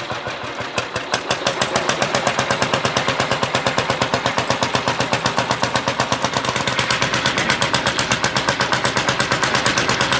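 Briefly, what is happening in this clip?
Lanz Bulldog tractor's single-cylinder hot-bulb two-stroke engine running with a rapid, even beat of firing strokes while pulling a plough.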